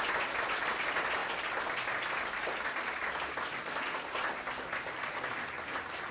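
Audience applauding, a dense patter of many hands clapping that slowly dies away over the last few seconds.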